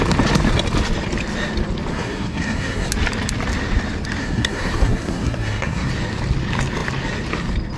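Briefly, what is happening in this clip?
Mountain bike being ridden over loose sand and tree roots: a steady rumble of tyre and rushing-air noise, with the bike clattering and rattling over bumps throughout.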